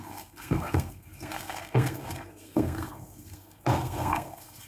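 Spoon stirring wet rice in coconut-milk sauce in a stainless steel pot: squelching, scraping strokes, about one a second.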